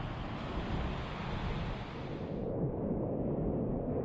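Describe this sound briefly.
Ocean surf breaking, with wind buffeting the microphone as a constant low rumble.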